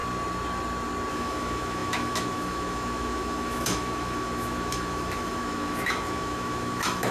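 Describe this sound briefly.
Steady machine hum with a thin high whine, under scattered sharp clicks and snips of scissors and fabric being handled at a sewing table.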